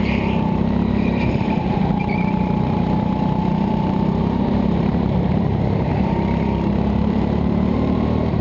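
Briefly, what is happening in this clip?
Racing go-kart's motor running at speed, heard from onboard the kart, its pitch rising and falling as it goes through the corners.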